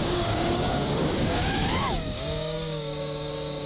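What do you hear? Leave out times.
FPV racing quadcopter's 2207 brushless motors and propellers whining as the throttle changes.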